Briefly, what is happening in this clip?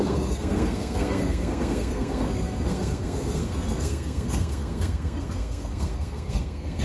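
Slow freight train rolling past close by: a steady low rumble of the cars on the rails.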